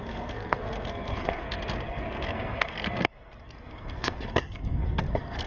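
Stunt scooter wheels rolling on skatepark concrete, with a sharp clack about three seconds in and a few more knocks of the scooter on the concrete near the end.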